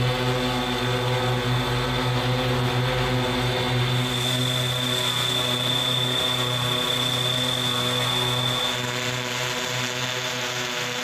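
Yuneec quadcopter drone hovering close by: a steady propeller buzz with a thin high whine over it.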